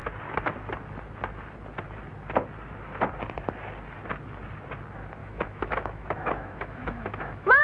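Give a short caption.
Scattered short, sharp chirps or clicks over a steady low hum.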